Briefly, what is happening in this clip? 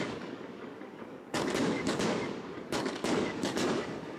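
Fireworks display.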